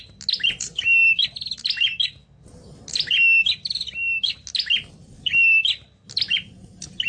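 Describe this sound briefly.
Tailorbird (prenjak kepala merah) calling noisily.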